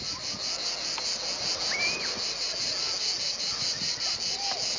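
Cicadas singing in a continuous high-pitched chorus that pulses evenly.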